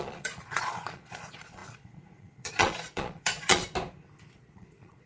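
Metal spoon clinking and scraping against a metal kadai while stirring thick vermicelli kheer: a series of sharp taps, the loudest about three to four seconds in, then quieter toward the end.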